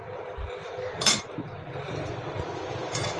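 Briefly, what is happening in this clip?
Small objects handled on a workbench.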